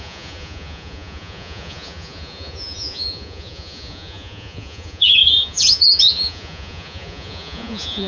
Newtons Cove, Weymouth, Dorset, UK - under trees at Newtons Cove
wildlife at Newtons Cove.